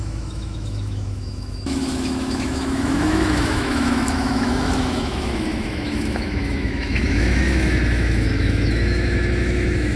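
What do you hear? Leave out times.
Pickup truck's engine running as it drives across a field.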